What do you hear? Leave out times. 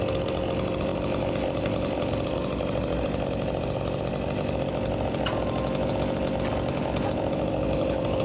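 Steady engine drone in the background.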